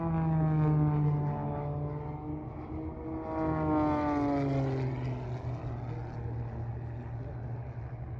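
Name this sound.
propeller airplane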